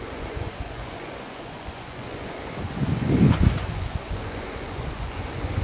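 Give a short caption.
Insects chirring steadily in the open summer air.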